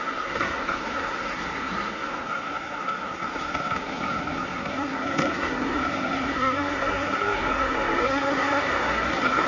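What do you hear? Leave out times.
Vespa PX 150's single-cylinder two-stroke engine running under way.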